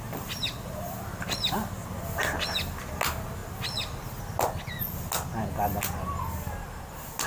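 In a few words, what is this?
hand claps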